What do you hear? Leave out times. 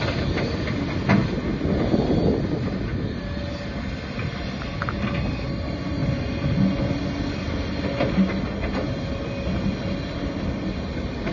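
Kobelco SK140 hydraulic excavator running under load while digging rock and swinging to a dump truck: a steady low drone of engine and hydraulics.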